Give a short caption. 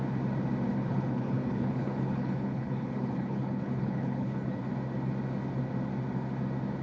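A car engine idling steadily, heard from inside the cabin as a constant low hum.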